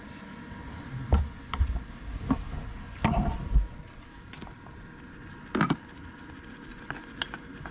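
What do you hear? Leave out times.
Scattered knocks, clicks and a few heavier thumps of things being handled and set down, with a couple of short squeaks, over a steady hum.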